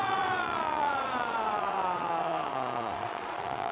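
Stadium goal siren sounding after a home goal: a steady, many-toned wail that winds down in pitch over about three seconds, over crowd noise. A steadier tone takes over near the end.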